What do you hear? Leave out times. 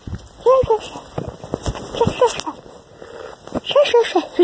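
Small dog whining in short rising-and-falling cries, a few at a time.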